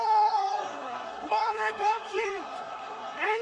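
Football TV commentator's long drawn-out "goool" shout, held on one pitch and falling away about half a second in, followed by short excited shouts over stadium crowd noise.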